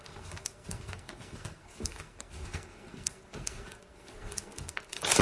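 Light footsteps and scattered handling clicks and knocks as a phone camera is carried through the house, then a loud crinkling rustle lasting under a second near the end.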